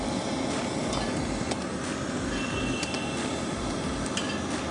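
Steady roadside street noise with a rumble of traffic, and a few sharp clicks of a metal spatula on the iron griddle. A short high steady tone sounds about two and a half seconds in.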